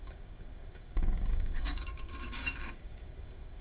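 Handling noise of soldering tools on a desk: scraping and light clinking as the iron and solder spool are put down and the LED board is picked up. It starts about a second in and lasts about two seconds.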